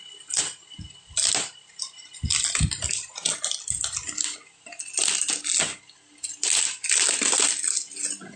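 Clear plastic wrap being pulled and torn open by hand, crinkling in irregular bursts with a few sharp snaps.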